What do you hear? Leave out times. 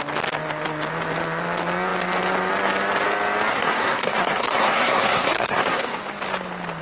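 Senior mini stock car's engine heard from inside the car while racing.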